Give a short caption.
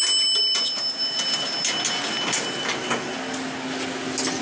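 Elevator arrival chime.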